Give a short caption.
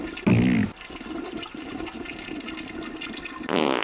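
Toilet flushing: a steady rush of water.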